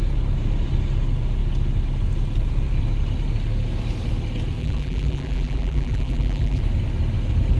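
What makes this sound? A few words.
car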